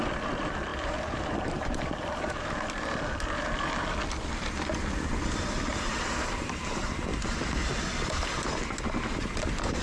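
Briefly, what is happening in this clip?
Wind buffeting the microphone over the rolling noise of a bicycle on a trail, with scattered small clicks and rattles.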